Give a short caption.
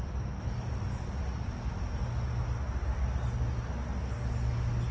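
Insects trilling steadily in a thin, high, unbroken tone over a louder, uneven low rumble.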